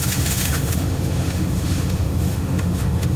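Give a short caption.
A curved metal tool scraping and cutting moulding sand in a casting flask.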